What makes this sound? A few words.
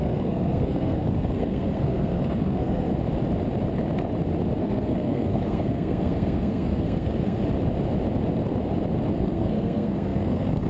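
wind noise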